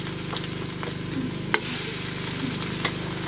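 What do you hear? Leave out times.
Food frying and sizzling in a pan while it is stirred.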